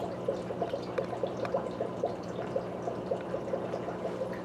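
Water from an Aqueon hang-on-back aquarium filter trickling and splashing into the tank, a quick uneven patter of small plops over a steady low hum.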